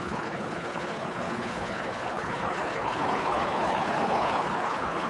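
Steady road-traffic noise, a mix of rumble and hiss, swelling for a couple of seconds past the middle.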